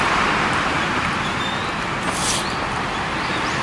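Outdoor ambience of steady distant traffic noise, with a brief high hiss about two and a half seconds in and a few faint, high bird chirps in the second half.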